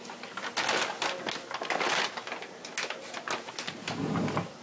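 Brown paper bag crackling and rustling in quick, irregular bursts as an orange tabby cat shifts around inside it, ending in a duller, lower rustle a little after four seconds in.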